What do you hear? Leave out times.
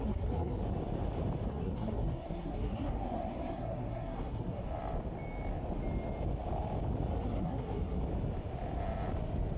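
Steady, low rush of wind buffeting the microphone of a camera on a hang glider in flight.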